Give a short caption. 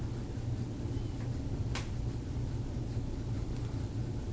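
Steady low rumble of room background noise, with a few faint clicks scattered through it.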